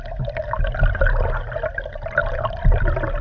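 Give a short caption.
Water rushing and gurgling past a GoPro's waterproof housing mounted underwater beneath a moving kayak, muffled.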